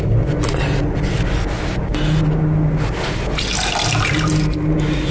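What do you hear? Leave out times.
Ube-flavored condensed milk poured from a pouch into a wok of coconut cream, a liquid pouring sound over a steady low hum that comes and goes.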